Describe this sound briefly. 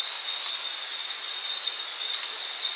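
Insects droning in steady high tones.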